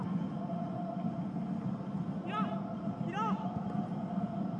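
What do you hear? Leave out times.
Live football match ambience in a sparsely filled stadium: a steady hum and background noise.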